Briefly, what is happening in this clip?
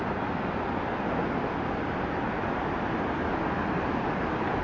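Steady, even engine noise with a faint whine over it.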